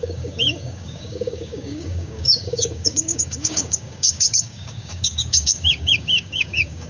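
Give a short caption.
Caged male copper-throated sunbird (kolibri ninja) singing.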